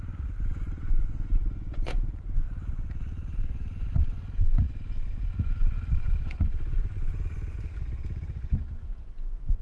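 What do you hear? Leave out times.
Small dirt bike engine idling steadily, with a few sharp knocks and clatter scattered over it.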